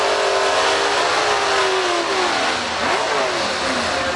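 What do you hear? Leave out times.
Gasser drag cars racing down the strip at full throttle, their engine pitch climbing and dropping back again and again with the gear changes.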